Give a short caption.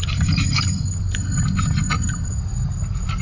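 Scattered light clicks and taps of a small knife cutting food and of eating at a table, over a steady low rumble and a thin, steady high insect drone.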